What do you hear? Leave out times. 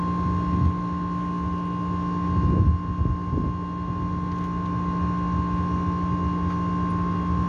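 A steady machine hum made of several constant tones runs throughout.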